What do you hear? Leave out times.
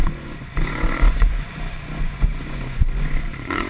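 Dirt bike engine revving up and down continuously as it is ridden hard over a rough trail.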